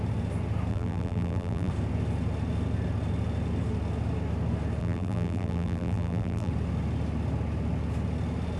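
Steady low drone of a city bus's engine and road noise, heard from inside the passenger cabin as the bus rides along.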